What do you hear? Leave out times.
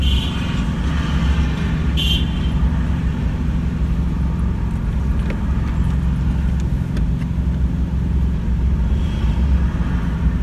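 Steady low rumble of a car heard from inside the cabin.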